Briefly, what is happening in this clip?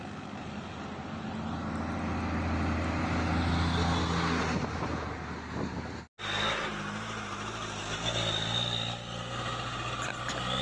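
Diesel buses and trucks passing close by on a highway one after another. Each engine grows louder as the vehicle approaches and drops in pitch as it goes past, with tyre noise, and a horn toots.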